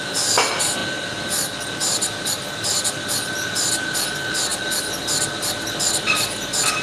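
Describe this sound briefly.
Tool and cutter grinder's cup wheel running with a steady whine while a 45° chamfer bit is ground against it, a continuous hissing grind with rapid, irregular scratching as the bit is turned against the wheel.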